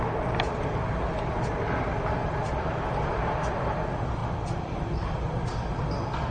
112台灣台北市北投區學園路1號國立臺北藝術大學圖書館 - the sound around the pond
the pumping motor
Taipei City, Taiwan, 18 October 2012, ~16:00